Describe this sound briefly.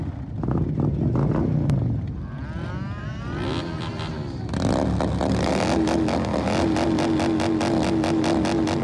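Several motorcycle engines idling at a start line and being revved up in bursts, getting louder and settling back several times.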